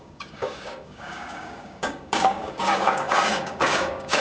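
Steel pull-out tray of a wood pellet stove scraping and clanking against the stove as it is handled and slid back in. A few small knocks come first, then a run of sharp metallic clatter from about two seconds in, loudest near the end.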